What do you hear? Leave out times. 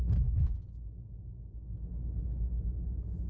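Modified VW Golf 7.5 R's turbocharged 2.0-litre four-cylinder engine, fitted with an aftermarket downpipe, running at low revs: a steady low drone mixed with road rumble, its pitch stepping up and down.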